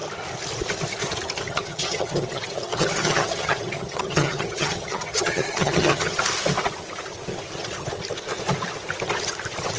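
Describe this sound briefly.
Wooden Hankins surf rowboat under oars on choppy sea: water washing along the hull and wind on the microphone, with occasional knocks and clatters.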